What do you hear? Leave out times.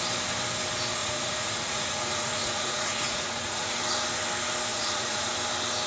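Steady whooshing background noise with a faint steady hum, unchanging throughout.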